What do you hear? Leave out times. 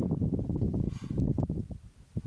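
Rifle shots from a bolt-action military rifle.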